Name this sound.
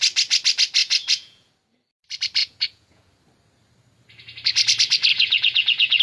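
bulbul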